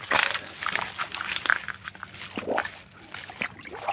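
Footsteps through wet grass and undergrowth at the edge of shallow muddy water: irregular rustling, swishing and squelching, several strokes a second.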